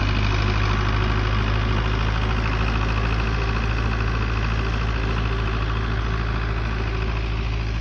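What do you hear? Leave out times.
Belarus 510 tractor's diesel engine running steadily under load while pulling a seed drill.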